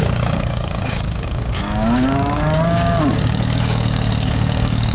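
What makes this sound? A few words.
cow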